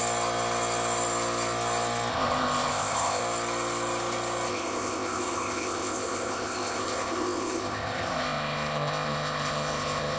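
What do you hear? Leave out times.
Bench grinder motor running steadily with a hum, its wheel grinding a metal knife guard now and then.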